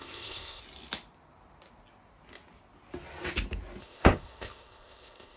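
Paper tear strip ripped off a cardboard MacBook Pro box: about a second of tearing rustle ending in a sharp snap. Then the box is handled and its lid worked loose, with several knocks and thumps, the loudest a little past four seconds in.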